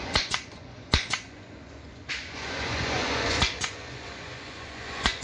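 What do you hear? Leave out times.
Pneumatic upholstery staple gun firing staples through fabric into a wooden sofa frame: sharp shots, mostly in quick pairs, about nine in all.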